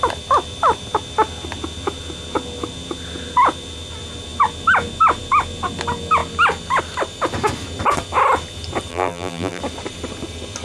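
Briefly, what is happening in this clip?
Very young puppies crying.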